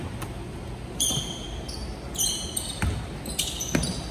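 Basketball bouncing on a hardwood gym floor, with a sharp loud bounce at the start and more thuds about three and four seconds in, while basketball shoes squeak in short high chirps on the court.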